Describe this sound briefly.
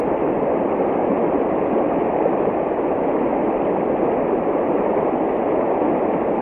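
Shallow river running fast over a stony bed and breaking around a tree trunk: a steady rush of water.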